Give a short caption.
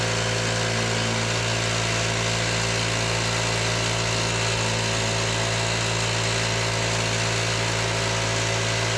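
Backpack leaf blower's small engine running steadily at idle, with a strong low hum that holds the same pitch throughout.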